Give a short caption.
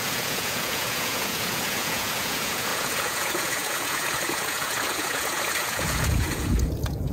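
Small waterfall running down an icy rock face: a steady rushing, trickling hiss.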